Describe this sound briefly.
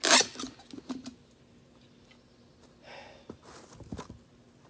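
Axe chopping into a log.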